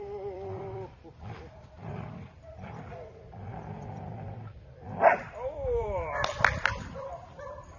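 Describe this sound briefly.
Dog growling in repeated rumbling bursts while tugging on a tug toy with a man.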